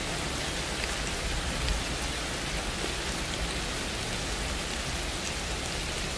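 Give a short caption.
Steady rain, an even hiss with faint scattered drop ticks.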